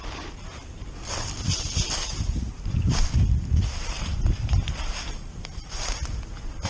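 Footsteps crunching through a thick layer of dry fallen leaves at a walking pace, about one step a second.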